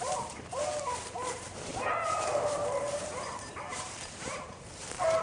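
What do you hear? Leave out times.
Beagles baying on a rabbit's trail.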